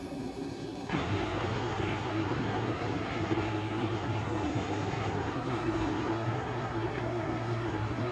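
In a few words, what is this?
jet engine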